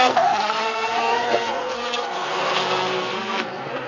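Formula One car engine revving high and loud, then its pitch sinking and the sound fading as the car drives off down the track. Near the end another racing car's engine rises in pitch and level as it comes closer.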